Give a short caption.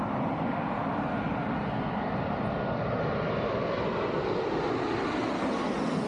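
Road traffic with a steady engine hum.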